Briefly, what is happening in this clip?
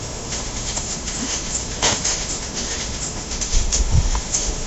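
Scattered light clicks and taps of a dog's nails on a wooden floor as she walks.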